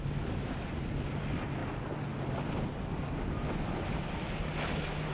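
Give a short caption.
Powerboat running at speed through choppy water: a steady low engine drone over splashing spray and waves, with wind buffeting the microphone.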